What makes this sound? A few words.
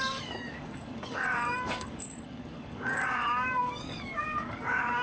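kitten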